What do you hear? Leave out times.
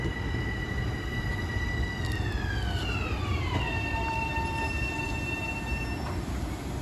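Long Island Rail Road electric train pulling into the station and stopping: a low rumble of the cars under a steady high whine from the train's electric drive.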